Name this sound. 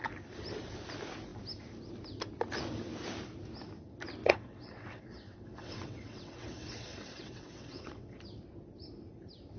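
bird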